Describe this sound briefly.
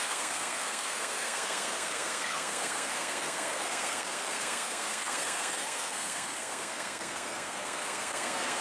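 Steady rush of sea surf washing over rocks, an even hiss that does not let up.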